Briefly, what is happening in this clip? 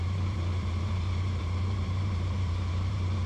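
Airboat's 383 stroker small-block Chevy V8 and its air propeller running steadily at a low, even speed.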